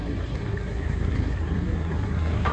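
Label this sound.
tractor engine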